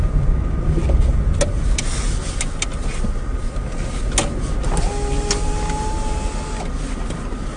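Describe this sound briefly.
Steady low engine and road rumble inside a moving car at night, with scattered light clicks.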